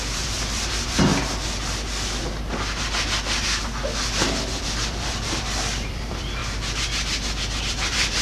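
A paper towel rubbing across a cast iron bandsaw table in repeated back-and-forth wiping strokes, coming in spells of about a second, lifting off loosened rust and cleaner residue.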